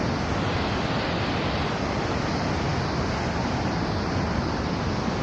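Fast, white-water mountain river rushing over rocks, a steady, even rush of water noise.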